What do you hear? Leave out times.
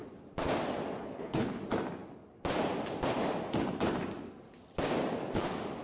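A 50-shot aerial fireworks cake firing.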